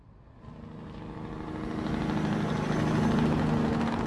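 Six-wheeled Ural army truck approaching and driving past: a steady engine hum with tyre noise swelling over the first three seconds, then staying loud.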